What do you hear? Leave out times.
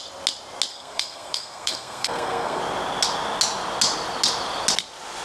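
A hammer driving a tent stake into hard ground.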